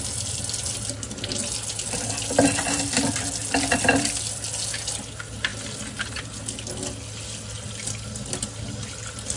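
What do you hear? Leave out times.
Kitchen faucet running steadily into a stainless steel sink as dishes are rinsed by hand. A few knocks of dishes being handled.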